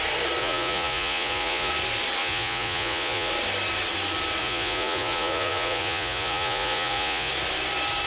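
Dyson cordless stick vacuum running steadily, a rush of air with a steady whine over it, as its cleaner head is pushed over carpet.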